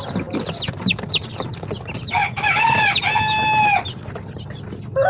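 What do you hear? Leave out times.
Young chicks peeping and chirping in short falling calls.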